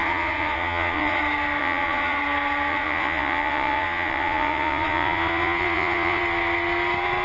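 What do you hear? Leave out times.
Honda CBR1000RR inline-four with a full Akrapovic exhaust running hard on track.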